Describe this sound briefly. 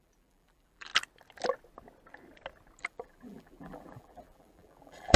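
Muffled underwater sound from an action camera held below the surface.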